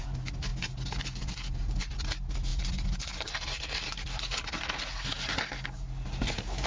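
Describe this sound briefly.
Gym chalk crunching and crumbling in wet glittery chalk paste under the hands, with dense crackles and squishes.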